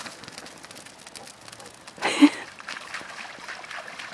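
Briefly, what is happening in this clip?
Footsteps and dogs' paws crunching over dry leaves and trail grit.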